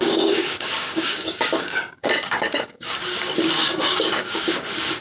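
Kitchen knife chopping spring onion inside a small steel bowl held in the hand: irregular taps and clinks of the blade on the metal.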